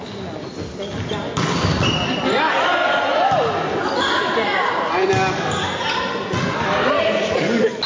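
Volleyball rally in a sports hall: players shouting and calling to each other, with several sharp smacks of the ball being hit, echoing in the hall.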